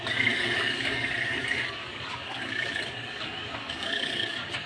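Motor-driven coconut grinder running steadily, a constant motor hum under the rasping hiss of coconut being ground.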